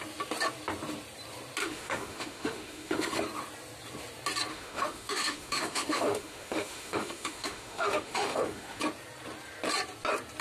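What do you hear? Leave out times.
A steel spoon stirring an onion-tomato masala with mint and coriander leaves in a metal pot: irregular scrapes and clinks against the pot over a low sizzle of the masala frying.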